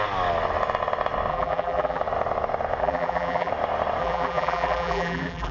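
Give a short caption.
Small two-stroke engines of gas stand-up scooters running under way, one with a push-ported cylinder. The engine note holds steady for stretches and glides up and down in places as the throttle changes, over steady rushing noise.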